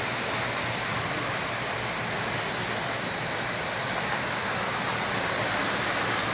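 Steady rolling rumble and hiss of an O scale two-rail model train, a brass Great Northern P2 4-8-2 steam locomotive pulling heavy kit-built reefer cars over metal track, growing slightly louder toward the end.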